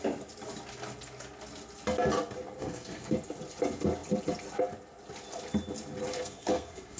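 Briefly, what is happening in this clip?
Dishes being washed by hand at a kitchen sink: water running from the tap, with irregular clinks and knocks of dishes and utensils.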